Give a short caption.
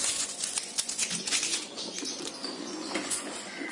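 Brown packing tape being peeled and ripped off a plastic storage box in a series of short, uneven pulls.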